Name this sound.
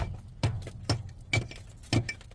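hammer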